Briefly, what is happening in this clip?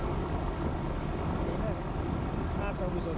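AutoGyro MTOsport gyroplane's engine running steadily as it taxis, heard loud from the open cockpit.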